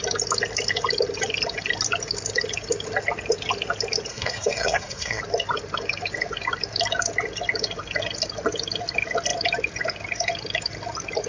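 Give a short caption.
Aquarium water trickling and bubbling, with a steady stream of tiny drips and pops.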